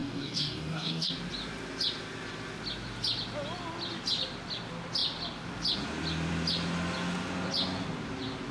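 Birds chirping repeatedly over the low, steady running of a straight-piped BMW E36's engine as the car pulls slowly away, its note rising a little near the end.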